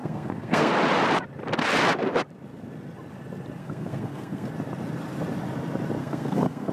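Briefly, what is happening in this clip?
Wind buffeting the microphone of a moving vehicle.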